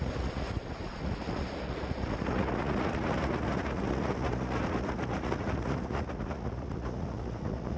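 Wind rushing over the microphone of a camera on a motorcycle riding at road speed, with the bike's running noise underneath; it gets a little stronger about two and a half seconds in, then eases near the end.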